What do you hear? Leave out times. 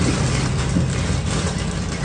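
Steady low hum, like a running kitchen appliance or fan.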